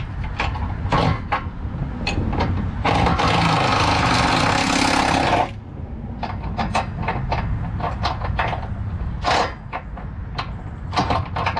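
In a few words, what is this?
impact wrench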